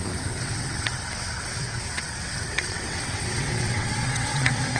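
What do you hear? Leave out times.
Small electric motor and gear drivetrain of an RC scale crawler whining as it crawls, the pitch rising and falling with the throttle, with scattered small clicks and ticks.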